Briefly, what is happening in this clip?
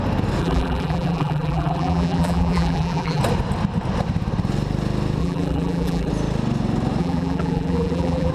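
Go-kart's small engine running hard as it laps, its pitch rising and falling with the throttle through the corners.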